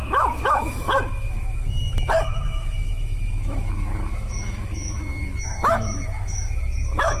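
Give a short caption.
A dog barking repeatedly: single barks and quick runs of several.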